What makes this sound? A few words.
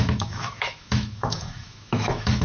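stirring gravy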